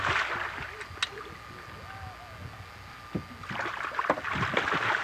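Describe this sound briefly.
Water splashing and sloshing beside a boat as a hooked sheefish thrashes at the surface, in two bouts.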